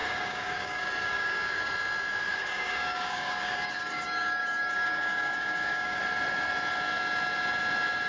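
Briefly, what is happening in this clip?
Aérospatiale Gazelle helicopter in cruise flight, heard from inside the cabin: the steady noise of its turboshaft engine and rotors, with a high, held turbine whine over it.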